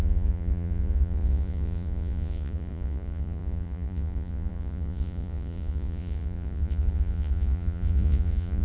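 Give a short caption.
Steady low rumble of a moving vehicle, with a few brief knocks.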